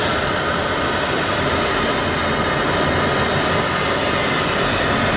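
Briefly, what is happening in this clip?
Steady cockpit noise of an F-16 fighter jet in flight, heard inside the closed canopy: the jet engine and rushing air, with a few faint steady tones.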